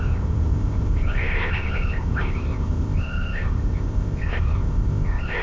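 Red fox courtship calls: about half a dozen short, high, wavering calls at irregular intervals, over a steady low hum.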